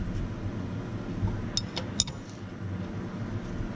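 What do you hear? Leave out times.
Wrench on a serpentine belt tensioner, metal clicking and knocking as it is levered to slacken the belt: a few sharp clicks.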